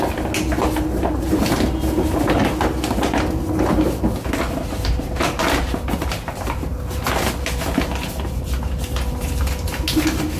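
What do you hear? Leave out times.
Automatic self-cleaning cat litter box (CATLINK) turning its drum slowly on its motor, the tofu litter granules sliding and ticking inside it. A low motor hum runs under irregular clicking and crackling.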